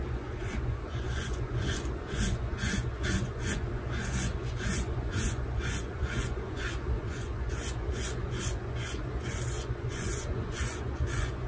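Gem Micromatic single-edge safety razor with a GEM Professional blade scraping through lathered three-day stubble in short, quick strokes, about three a second, faint.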